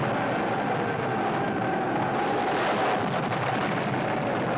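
Continuous film battle din of artillery fire and shell explosions, with a few slowly falling whistles of incoming shells over the steady roar.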